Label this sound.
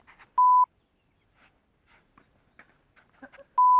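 censor bleep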